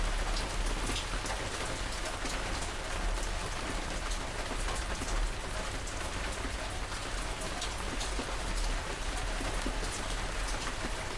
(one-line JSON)
{"title": "Pierres, France - Storm", "date": "2017-08-10 14:30:00", "description": "A small storm is falling on an outhouse. It's not long, but in a few time there's a lot of rain. Drops clatter on a big plastic pane.", "latitude": "48.59", "longitude": "1.58", "altitude": "112", "timezone": "Europe/Paris"}